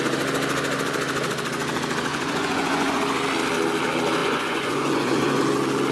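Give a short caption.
A small two-bladed piston helicopter running with a steady drone of rotor and engine as it lifts off from the field and flies away low.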